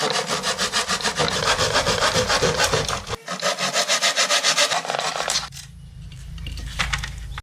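Small hand saw with a thin blade cutting through plywood in rapid, even back-and-forth strokes. About five and a half seconds in, the strokes thin out and grow quieter, and the sound cuts off suddenly just before the end.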